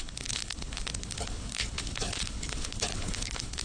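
Surface noise of a crackly 1970 vinyl single playing its lead-in groove: many irregular clicks and pops over a steady low hum.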